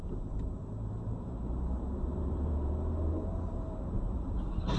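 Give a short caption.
Engine and road noise of a car driving, heard from inside the cabin: a steady low rumble that grows louder as it goes.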